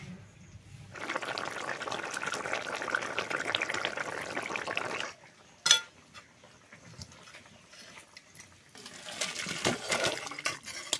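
Fish curry bubbling and sizzling in a metal wok over a wood fire for about four seconds, then cutting off. A sharp clink of a metal spoon against the pan follows, and near the end curry is scooped into a steel bowl with liquid sloshing and metal clinks.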